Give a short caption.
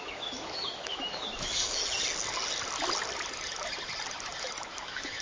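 Rushing river water while a spinning reel is cranked to wind in a hooked trout, with a few bird chirps.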